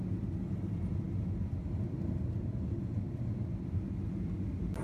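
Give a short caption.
Airliner cabin noise heard at a window seat: a loud, steady rumble of the jet engines and rushing air.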